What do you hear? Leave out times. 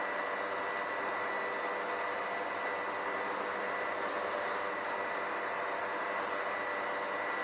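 Steady road noise of a vehicle driving at constant speed through a long road tunnel: an even hiss with a faint steady high whine.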